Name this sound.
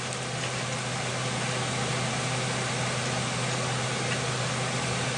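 chip bag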